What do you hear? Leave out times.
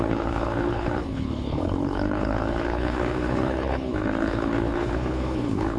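Suzuki LTZ 400 quad's single-cylinder four-stroke engine running hard on a dirt trail. Its pitch climbs under throttle and drops back sharply several times.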